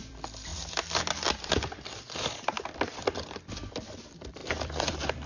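Clear plastic blister packaging crinkling and the cardboard backing card tearing as toy pieces are pulled off it: an uneven run of crackles, rustles and rips.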